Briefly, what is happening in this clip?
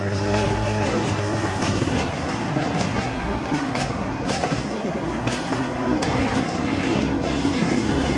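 Tatra tram passing slowly.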